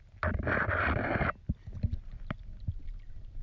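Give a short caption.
Water splashing and sloshing at a skiff's side as a hooked shark is brought up alongside.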